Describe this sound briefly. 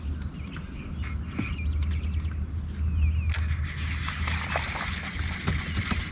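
Small clicks and taps from handling a fishing rod and loose line.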